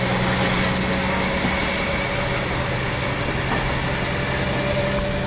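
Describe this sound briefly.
KiHa 40 diesel railcar running, heard from inside the car: a steady diesel engine drone over wheel and rail noise. A few tones rise slowly in pitch as the train gathers speed.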